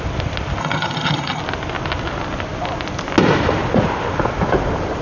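Aerial firework shell bursting with one loud bang about three and a half seconds in, its echo trailing off, followed by a few fainter bangs.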